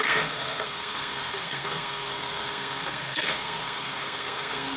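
A LEGO Technic Power Functions motor turning its gear train with a steady whir, while the plastic figure on its rod flips over and clatters onto the table twice, about three seconds apart.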